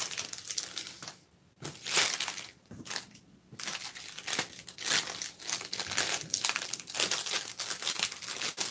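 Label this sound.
plastic packaging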